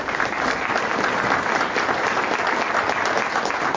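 Audience applause: many people clapping together, starting abruptly and holding steady.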